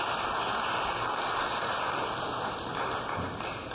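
A congregation applauding, a dense patter of many hands clapping that slowly dies down toward the end.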